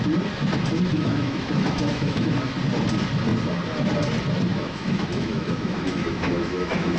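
The steam engine of the 1928 steam launch Otto Lauffer running: a steady rhythmic clatter of its moving parts, with scattered metallic clicks.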